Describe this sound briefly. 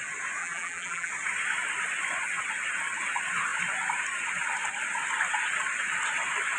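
Shallow monsoon stream running over rocks.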